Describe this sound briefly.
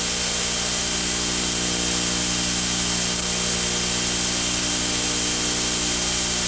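Steady electrical hum and tape hiss from a VHS playback with no program sound.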